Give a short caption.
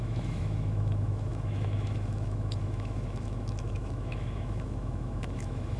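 Car idling, heard from inside the cabin as a steady low hum, with a few faint clicks.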